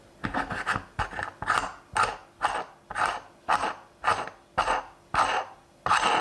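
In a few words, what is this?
meat grinder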